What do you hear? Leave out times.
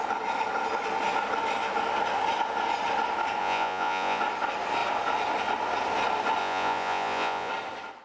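O gauge model trains running on three-rail metal track: a steady whirring rattle of wheels and motor gears with faint clicking.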